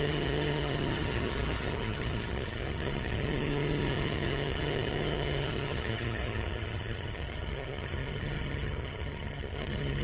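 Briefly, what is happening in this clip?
BMW R1250 GSA boxer-twin engine pulling hard through the bends: its pitch rises in several sweeps through the gears and drops back as the throttle closes, over a steady rush of wind and road noise.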